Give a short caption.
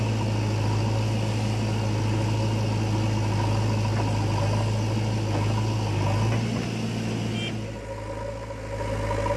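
Diesel engines of a JCB 3DX backhoe loader and a Swaraj tractor running steadily, a low drone whose pitch and level shift a few times as the backhoe digs and loads soil.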